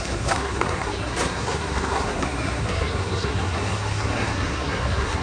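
Large-scale garden model train running on outdoor track: a steady low rumble with scattered light clicks.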